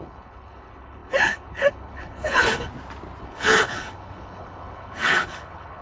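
A person sobbing: short gasping, whimpering breaths, five of them spaced a second or so apart.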